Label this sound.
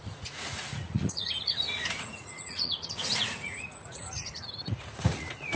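rake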